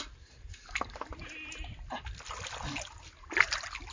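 River water sloshing and splashing as a person wades and works a bamboo stick in it, with a few short knocks and splashes.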